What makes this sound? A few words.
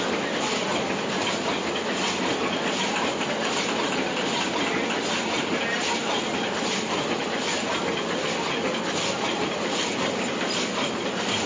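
printing press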